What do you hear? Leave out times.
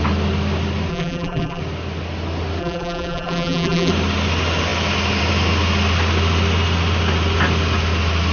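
Caterpillar 320L excavator's diesel engine running steadily.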